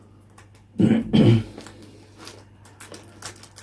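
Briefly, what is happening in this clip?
Cellophane wrap being torn and crinkled off a sealed perfume box, in scattered crackles.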